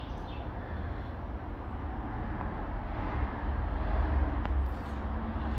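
Low, steady background rumble with no distinct event: room tone picked up while the camera moves.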